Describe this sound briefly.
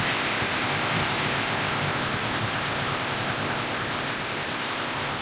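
Heavy rain falling in a steady, even hiss, mixed with storm runoff water rushing down a grassy hillside.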